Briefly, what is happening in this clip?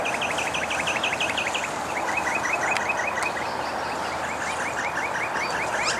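Birds calling in repeated rapid chattering trills, coming in short bursts again and again.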